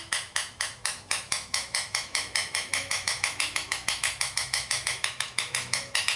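A serrated metal key scraped hard back and forth across the Gorilla Glass screen of a Samsung Galaxy S III in a scratch test: quick, rhythmic scraping strokes, about five a second, getting slightly faster.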